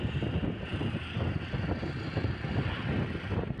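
Steady noise of a car moving along a road, heard from inside the cabin. A voice starts up at the very end.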